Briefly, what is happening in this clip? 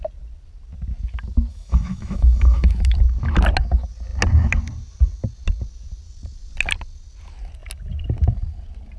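Water sloshing and splashing as a microphone dips in and out of the water beside a skin-on-frame canoe's hull.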